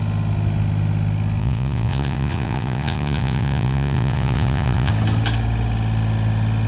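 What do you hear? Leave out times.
Yanmar mini excavator's diesel engine running steadily under hydraulic load.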